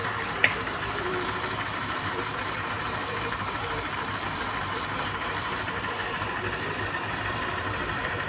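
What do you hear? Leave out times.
Fujicascope 8mm film projector running on test with its cover off: the motor and belt-driven mechanism give a steady mechanical hum.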